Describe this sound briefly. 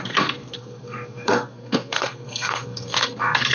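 A blue chalk block breaking and being crumbled by hand in loose chalk powder.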